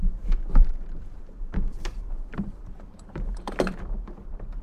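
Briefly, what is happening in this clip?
Sailboat deck hardware working: a few sharp knocks and bumps.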